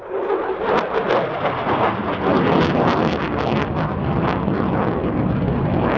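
F-16 fighter jet's single engine as it flies overhead: a loud rushing jet noise shot through with crackling. It swells quickly about a third of a second in and then holds loud.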